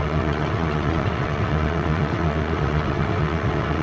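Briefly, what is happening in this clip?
Film projector running: a steady motor and fan hum with a constant whine over it.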